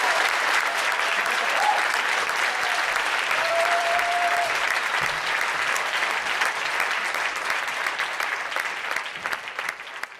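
Large audience applauding after a talk: dense, steady clapping that slowly dies down toward the end.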